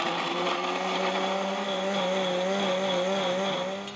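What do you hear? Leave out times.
Countertop electric blender with a glass jar grinding peeled garlic cloves to a paste.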